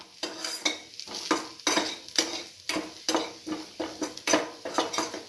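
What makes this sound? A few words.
stirring pan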